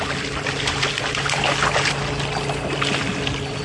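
A boat motor hums steadily throughout, with scattered sharp splashes and slaps of water from a hooked trout thrashing at the surface beside the boat as it is netted.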